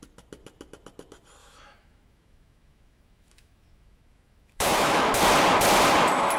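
Glock 26 9×19 mm subcompact pistol fired in a rapid string of several shots, starting about five seconds in, with each report echoing briefly in a small indoor range booth.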